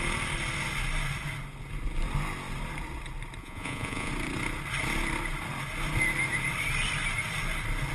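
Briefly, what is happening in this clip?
Honda CRF450X single-cylinder four-stroke dirt bike engine running under throttle over rough ground, heard from the bike.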